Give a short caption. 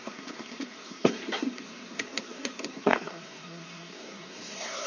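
A wooden block and a marking gauge handled at a workbench: a few sharp knocks of wood and tool.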